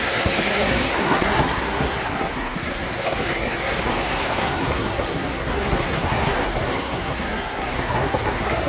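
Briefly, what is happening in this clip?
Ocean surf: small waves breaking and washing up a sandy beach in a steady, gently swelling rush, with wind buffeting the microphone.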